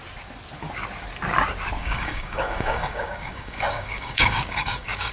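Dogs, a Sarplaninac and a Shar-Pei, playing together, with panting and soft scuffling sounds. A single sharp click comes about three-quarters of the way through and is the loudest sound.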